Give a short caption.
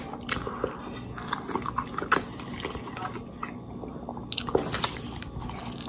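A person eating fusilli pasta in pesto straight off a plate with his mouth alone: faint, irregular chewing, lip smacks and mouth clicks.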